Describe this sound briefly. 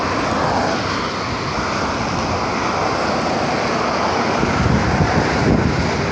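Road traffic going by on a busy street.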